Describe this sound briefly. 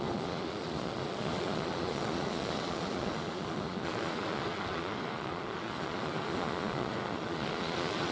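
Sea surf washing on the shore in slow swells, with wind buffeting the microphone and a faint steady low hum underneath.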